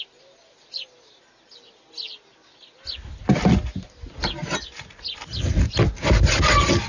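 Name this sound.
cleaver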